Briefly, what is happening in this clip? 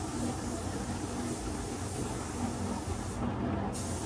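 Automotive paint spray gun hissing as it lays paint on the panels in passes.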